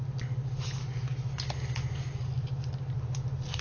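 A few faint crinkles and clicks from a plastic meat-stick wrapper being handled and opened, over a steady low hum.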